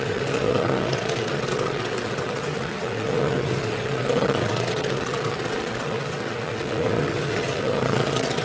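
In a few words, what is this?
vehicle engine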